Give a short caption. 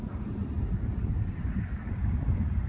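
Wind buffeting the camera microphone: a low, fluctuating rumble with no distinct events.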